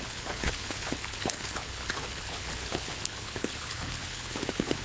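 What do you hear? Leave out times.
Rain falling.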